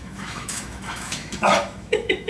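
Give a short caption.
A small dog barking at the crate.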